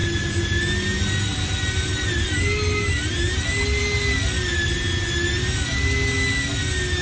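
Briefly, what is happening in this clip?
Electric ducted fans on a self-balancing wooden board running with a high whine, their pitch wavering as the PID controller speeds them up and slows them down to keep the board upright.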